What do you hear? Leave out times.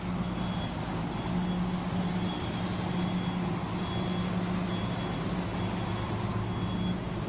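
A fire engine's diesel engine running steadily at a raised speed to drive its water pump, giving an even drone.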